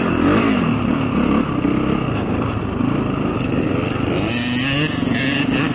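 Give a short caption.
Dirt bike engine running under load on a rough trail, its pitch rising and falling as the throttle opens and closes.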